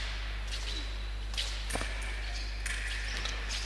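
Foil fencers' footwork on the piste in a sports hall: a few short scuffs and taps of shoes as they move back and forth in guard, over a steady low hum.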